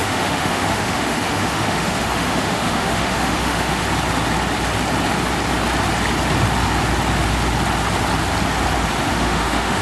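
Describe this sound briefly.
Water rushing over a low concrete river weir and churning in the shallows below: a loud, steady rushing noise with a deep rumble underneath.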